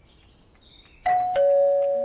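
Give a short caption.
Birds chirping softly.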